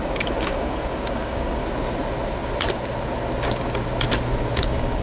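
Computer keyboard keystrokes: a scattering of faint, separate key clicks, sparse at first and coming closer together over the last couple of seconds.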